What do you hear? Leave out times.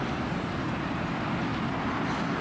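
Road traffic: a steady rush of passing vehicles.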